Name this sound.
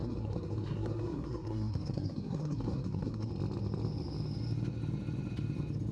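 rotary engine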